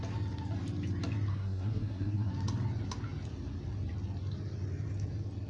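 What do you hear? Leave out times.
Egg and bitter gourd frying in a wok: a soft sizzle with scattered small pops and crackles, over a steady low hum.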